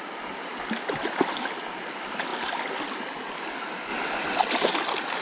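Shallow stream water running over stones, a steady rushing, with a few short splashes about half a second in and a louder cluster near the end as a hooked trout is drawn in through the shallows.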